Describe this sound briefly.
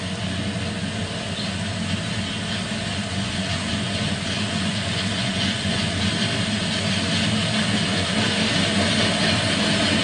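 Model stock train rolling along the track, with a steady clatter and rumble of the wagons.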